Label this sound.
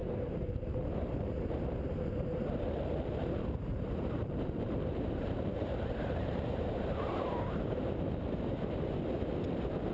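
longboard wheels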